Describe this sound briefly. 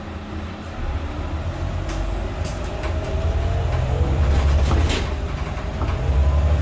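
Cabin sound of an Irisbus Citelis 12 city bus with an Iveco Cursor 8 straight-six diesel and Voith automatic gearbox.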